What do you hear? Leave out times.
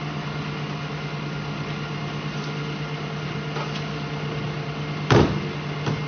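Rear-loader garbage truck idling with a steady low hum.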